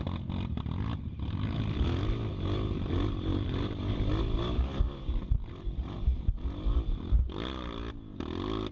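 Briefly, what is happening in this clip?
Dirt bike engines revving up and down at low speed on a muddy, rocky trail climb, with frequent knocks and clatter from the bikes and stones.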